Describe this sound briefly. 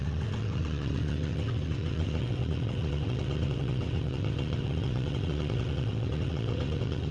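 An engine runs steadily at a low drone throughout.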